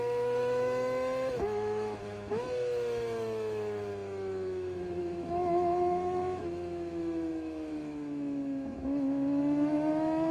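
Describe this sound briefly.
Kawasaki ZX25R's 250 cc inline-four running through an Orion aftermarket exhaust while being ridden at high revs.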